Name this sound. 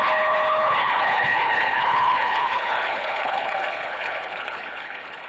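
audience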